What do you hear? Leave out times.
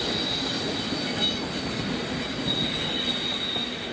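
English Electric Class 37 diesel locomotive passing.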